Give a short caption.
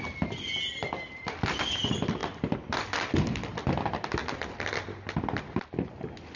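Fireworks and firecrackers going off all around in rapid, irregular bangs and pops, with high whistling tones among them.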